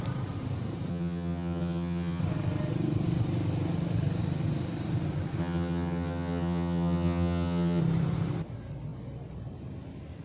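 Motorbike engine running steadily with a low, even hum. It starts suddenly just after the start and cuts off suddenly about three-quarters of the way through.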